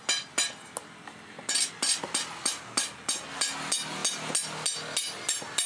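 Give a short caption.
Forged kitchen knife chopping raw chicken on a wooden chopping board.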